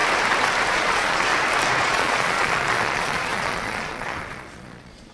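Concert audience applauding, the clapping fading away over the last second or so.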